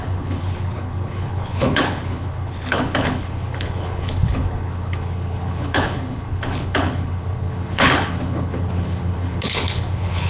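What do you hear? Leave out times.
Pliers and a screwdriver clinking and scraping on a steel push nut and roller axle as the nut is twisted and pried off. Scattered sharp metallic clicks.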